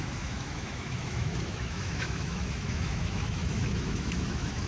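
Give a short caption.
Steady noise of rain and running rainwater: a continuous hiss over a low rumble, with a couple of faint clicks.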